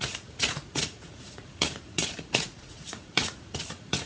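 A deck of reading cards being shuffled by hand: a run of quick, light snaps of card against card, about two or three a second.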